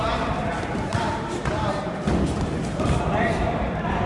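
Kickboxing blows (punches and kicks) landing on gloves, headgear and shin guards: several sharp thuds about half a second apart, with voices in the background.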